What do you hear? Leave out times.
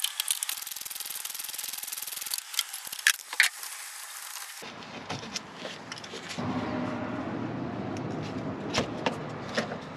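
Hand tools and metal car parts clinking and rattling as components are unbolted.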